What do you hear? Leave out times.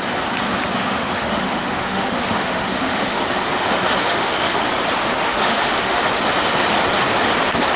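Freight train of tank wagons rolling past.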